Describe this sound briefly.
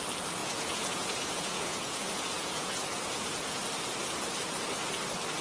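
Heavy rain falling steadily on wet pavement and parked cars: an even hiss with scattered sharper drop splashes.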